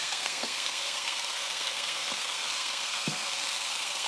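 Tomato wedges sizzling steadily in a hot stainless steel wok, with a couple of soft knocks about half a second and three seconds in.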